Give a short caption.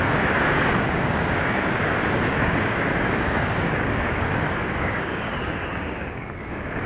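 Steady rushing of airflow over the onboard camera of a Bixler 2 foam RC plane gliding with its motor cut out by a flat battery, with a thin steady high tone underneath.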